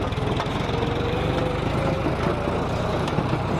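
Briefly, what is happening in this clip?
Diesel tractor engine running as the tractor pulls a loaded trailer past at close range.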